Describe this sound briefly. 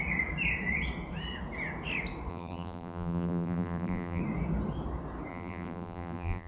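Small forest songbirds chirping and singing.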